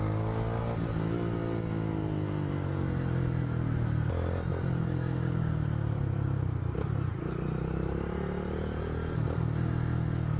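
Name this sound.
motorcycle engine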